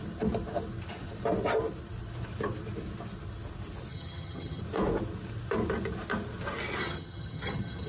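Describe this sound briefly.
Sliced roast beef, onions and peppers sizzling on an electric griddle, with a utensil knocking and scraping against the griddle several times.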